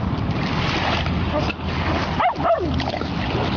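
Small waves washing onto a pebble shore with steady wind noise on the microphone; about two and a half seconds in, a Shetland sheepdog gives a brief falling whine.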